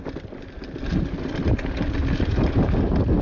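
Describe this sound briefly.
Trek Marlin 5 mountain bike rolling fast down a dirt trail: wind buffeting the camera microphone and tyres rumbling over the ground, with steady rattling and clattering from the bike over bumps.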